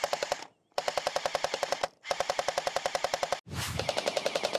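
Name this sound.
gel blaster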